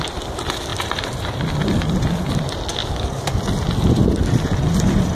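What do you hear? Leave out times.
Wind rushing over the microphone while a bicycle rattles along a rough dirt trail, with scattered clicks and knocks.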